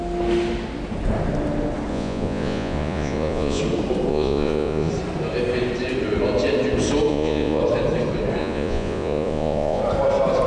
Recording of the beginning of the traditional mass in the St-Martin de Ré church. Good luck to everyone who want to listen to this !